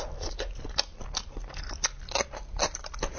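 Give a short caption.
Noodles in spicy sauce being slurped and chewed, with wet mouth clicks and crunchy bites of the celery and pickle slices. Several longer, louder slurps stand out against steady chewing.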